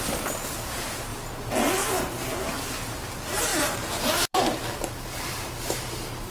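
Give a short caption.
Zipper on a black nylon laptop bag being pulled open in a couple of long pulls, with shorter zipper rasps between.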